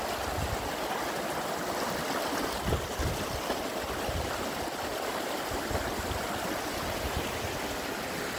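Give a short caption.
Muddy storm runoff rushing steadily down a gravel channel over stones, with irregular gusts of wind buffeting the microphone.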